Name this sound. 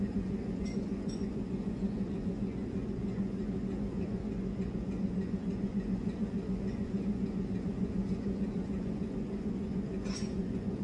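diesel locomotive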